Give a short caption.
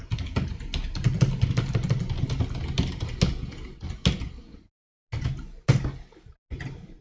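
Computer keyboard typing.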